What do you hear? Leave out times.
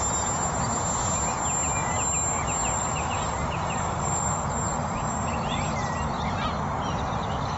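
Birds calling over and over in short chirps, over a steady low rumble of outdoor background noise, with a thin, steady high whine throughout.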